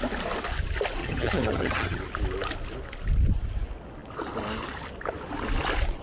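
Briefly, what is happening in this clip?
Bare feet wading through ankle-deep seawater, a series of sloshing, splashing steps, with some low wind rumble on the microphone.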